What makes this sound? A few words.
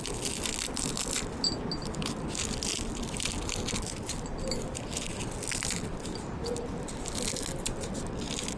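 dried fish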